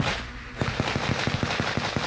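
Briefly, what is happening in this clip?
Close-range rifle gunfire.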